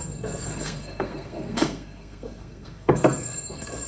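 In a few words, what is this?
bell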